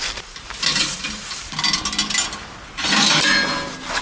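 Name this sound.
tent stove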